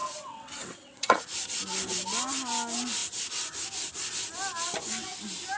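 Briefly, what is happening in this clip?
Hand scrubbing of a soot-blackened metal cooking pot with wet gritty sand or ash.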